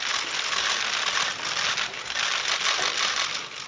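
Many press camera shutters clicking rapidly at a photo call, a dense, overlapping clatter that fades away at the very end.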